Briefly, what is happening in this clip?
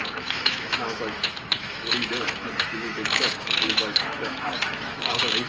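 Clay poker chips clicking against each other as they are handled and riffled at the table, with quick clicks all through, under faint table talk.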